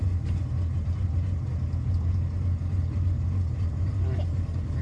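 Steady low rumble without break, with a faint hiss above it.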